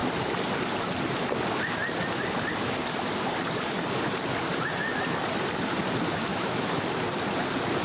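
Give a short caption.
Steady rush of a flowing stream, running on without a break.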